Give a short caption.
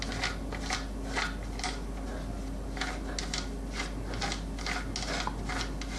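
M1 Garand gas cylinder lock being unscrewed by hand from the barrel: a run of faint, irregular metallic clicks and ticks as the threaded steel parts turn against each other.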